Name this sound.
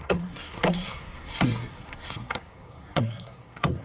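wedge hammering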